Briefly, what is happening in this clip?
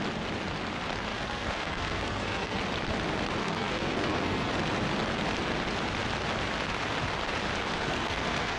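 Steady rain falling, an even hiss.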